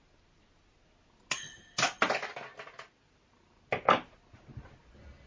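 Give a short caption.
Metallic clinks and clatter of a steel piston wrist-pin C-clip and needle-nose pliers.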